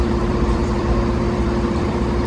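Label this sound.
vehicle engine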